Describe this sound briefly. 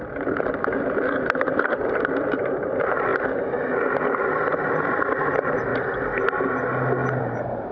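Riding noise on a bicycle-mounted camera: a steady rush of wind and road noise over the microphone, with scattered clicks and rattles.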